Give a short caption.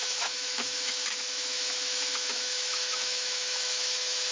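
Woodworking handling sounds in a workshop.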